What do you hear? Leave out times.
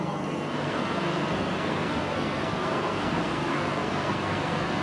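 Steady rumble of distant vehicle engines with a low hum, a few stretches of faint higher hiss coming and going over it.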